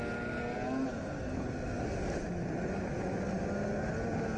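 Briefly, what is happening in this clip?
Snowmobile engine running under throttle, its pitch climbing and falling several times as the rider speeds up and eases off.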